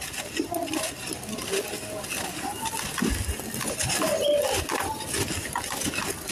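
Clumps of dry soil crumbled between bare hands and sifting back into a plastic tub: an irregular scatter of soft gritty crackles and trickling, with a few sharper crunches.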